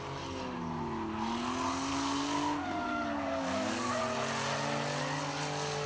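Drift cars' engines revving up and down, more than one at a time, with tires squealing as the cars slide sideways through the course.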